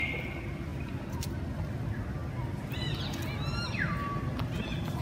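Baby long-tailed macaque crying: high cries that drop in pitch and then hold, one at the start, a quick run of short squeaks about three seconds in sliding down into a longer cry, and another falling cry at the end.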